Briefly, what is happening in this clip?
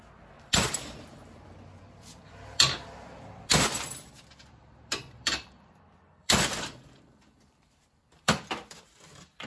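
Large hammer striking a steel gas pedal arm clamped in a bench vise, bending it.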